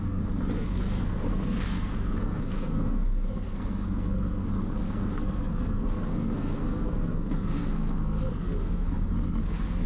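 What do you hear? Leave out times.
Personal watercraft engine running steadily with a low, even hum, with water splashing at the hull and wind buffeting the microphone.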